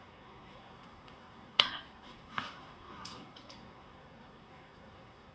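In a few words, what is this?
hammer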